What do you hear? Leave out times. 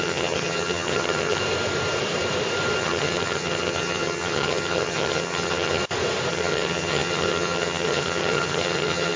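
Ice vending machine running with a steady mechanical hum and a constant high whine.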